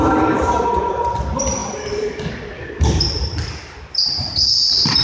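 Indoor futsal play in an echoing sports hall: players call out, trainers squeak on the hall floor, and the ball thuds off feet. There is a sharp thud about two and a half seconds in, then a cluster of squeaks and thuds near the end as a goalkeeper goes down.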